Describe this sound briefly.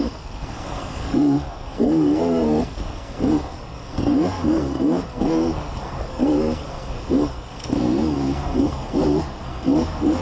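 2015 Beta 250RR two-stroke enduro motorcycle engine being ridden hard, revving up and dropping back over and over, its pitch rising and falling with each opening and closing of the throttle.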